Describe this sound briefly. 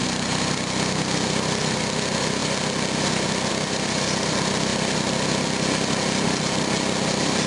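Kemp shredder-chipper running steadily on its small engine while branches and brush are fed in and shredded.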